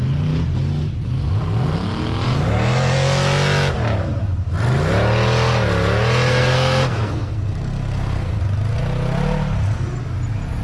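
Lifted SUV on large mud tyres revving hard in repeated bursts, the engine pitch climbing and dropping again and again. The tyres spin and throw sand and snow as it fights for traction in the ruts.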